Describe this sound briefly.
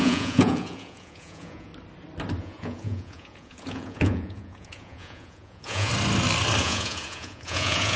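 Bubba Li-Ion cordless electric fillet knife running with its reciprocating blades buzzing as it cuts a kokanee salmon along the backbone.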